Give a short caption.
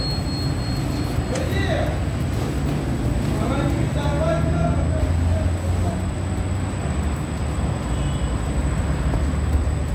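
Steady low machine rumble of bakery equipment such as the oven's burner and fans.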